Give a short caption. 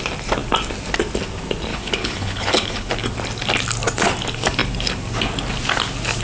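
Close-miked chewing of a mouthful of mutton curry and bread.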